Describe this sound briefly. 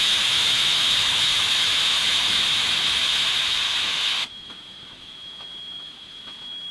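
Safety valve of NSWGR steam locomotive 5917 blowing off.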